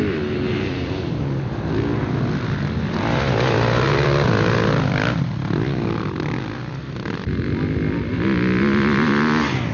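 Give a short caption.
Dirt bike engines running and revving, their pitch rising and falling.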